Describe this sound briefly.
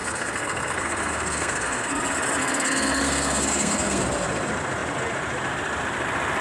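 Bus engine and road noise heard from inside a bus moving slowly.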